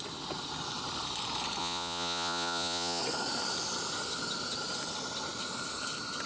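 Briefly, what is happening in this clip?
Live-steam model locomotive hissing steam as it runs, the hiss growing louder as it comes closer.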